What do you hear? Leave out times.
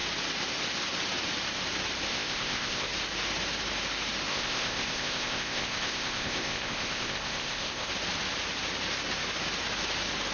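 Aggregate washing plant running.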